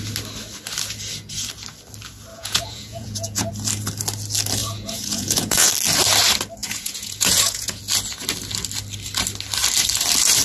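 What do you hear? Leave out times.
Clear plastic wrapping being pulled off and crumpled while a folding laptop table is unpacked.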